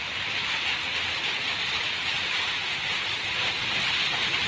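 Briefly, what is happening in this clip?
Steady outdoor background hiss, even throughout, with no distinct events.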